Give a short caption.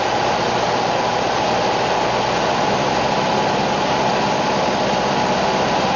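Cessna 150's Continental O-200 four-cylinder engine and propeller running steadily in flight, heard from inside the cabin as a loud, unbroken drone.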